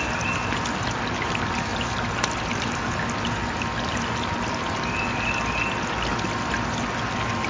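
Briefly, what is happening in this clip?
Water spraying steadily from an octopus sprinkler splash mat's fountain and falling onto the mat.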